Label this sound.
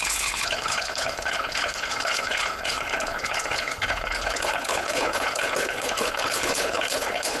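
marble run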